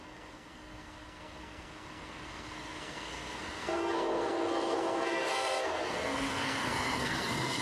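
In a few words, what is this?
train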